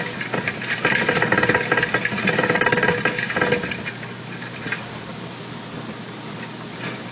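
Plastic saucer exercise wheel spinning under a running teddy bear hamster: a fast rattling whir with the patter of its feet, stopping about three and a half seconds in, after which only a few faint ticks remain.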